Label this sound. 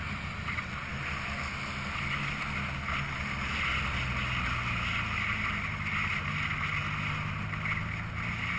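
motorcycle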